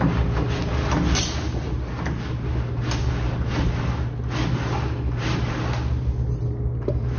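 Closet door being swung and its doorknob handled: a series of short rubs and knocks, the sharpest about a second in, over a low steady hum.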